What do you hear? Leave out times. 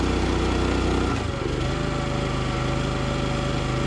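Gas engine of a NorthStar 37-ton hydraulic log splitter running steadily.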